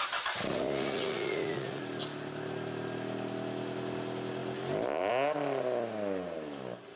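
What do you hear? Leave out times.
Toyota AE86's 4A-GE twin-cam four-cylinder exhaust through a GReddy TWM muffler with its inner silencer removed: idling.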